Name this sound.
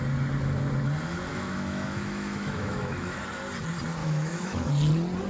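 race car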